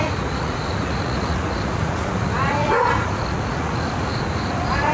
Taipei EXPO Park, Taiwan - Dogs barking
Dogs barking, Traffic Sound
Please turn up the volume a little
Zoom H6